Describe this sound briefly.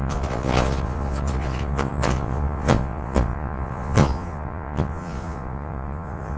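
Scattered sharp clicks and knocks of handling in the minivan's cab.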